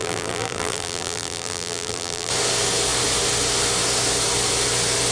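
A steady hiss that grows stronger about a second in and then holds even, over a low steady electrical hum, with a short click at the very start.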